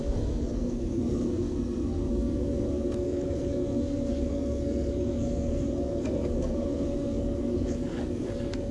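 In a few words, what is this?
pool pump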